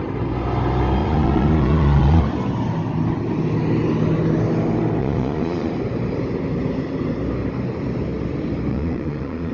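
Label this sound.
road traffic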